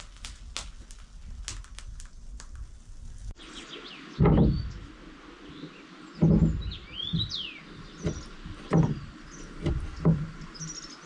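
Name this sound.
knocking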